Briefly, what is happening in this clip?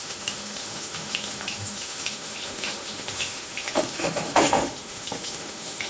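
A semolina-coated fish piece deep-frying in hot oil: steady sizzling with fine crackling.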